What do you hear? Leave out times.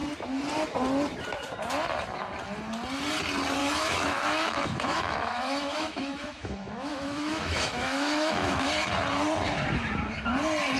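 Turbocharged BMW E36 with an M50 inline-six, drifting: the engine revs rise and fall again and again over tyres squealing and skidding in repeated bursts.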